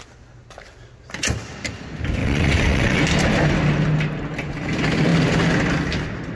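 Sectional overhead dock door being raised: a sharp clack about one and a half seconds in, then a loud rumbling rattle that builds, holds for a few seconds and fades as the door rolls up.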